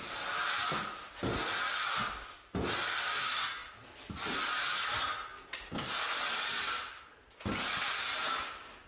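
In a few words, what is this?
drywall trowel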